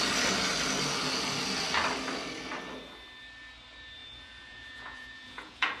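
A loud hissing rush that dies away about two and a half seconds in, then a few sharp metal clinks over a faint steady hum.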